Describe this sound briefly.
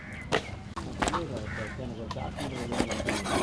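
Knife scoring a raw whole duck on a wooden chopping block.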